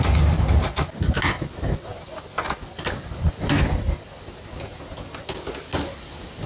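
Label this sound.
screwdriver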